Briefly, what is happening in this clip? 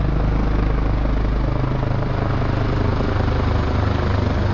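Helicopter flying low overhead, its rotor blades beating loudly and deeply.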